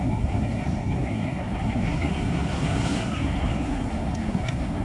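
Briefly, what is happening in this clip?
Steady low outdoor rumble, with a few faint, short, high bird chirps and light clicks.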